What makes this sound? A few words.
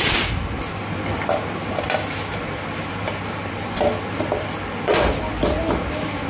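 engine cover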